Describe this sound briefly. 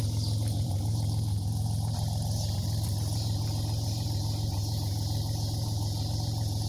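2007 Pontiac Grand Prix GT's supercharged 3.8-litre V6 idling steadily with a deep, even exhaust hum, fitted with a smaller 3.0 supercharger pulley and running well.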